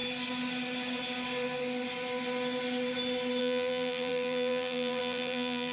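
Steady mechanical whine of a CNC router spindle running in a wood-carving shop, holding one even pitch with several higher tones above it and no break.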